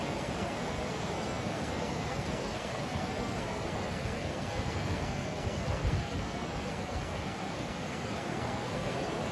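Steady rushing of the Brandenberger Ache, a fast alpine river, with a brief low rumble about five and a half seconds in.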